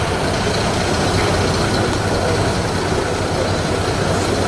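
Diesel engine of a Mercedes-Benz box truck running as the truck creeps forward, over a steady low industrial hum.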